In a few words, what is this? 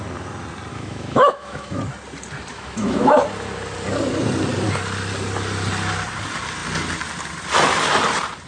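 dog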